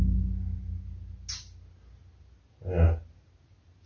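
Low ring of a steel bulkhead panel and pickup bed dying away after being knocked into place, with a faint click. A man's short sigh follows about three seconds in.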